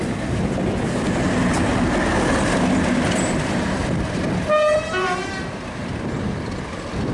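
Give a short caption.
Class 37 diesel locomotive with an English Electric V12 engine running light past on the track, the engine and wheel noise steady and loud.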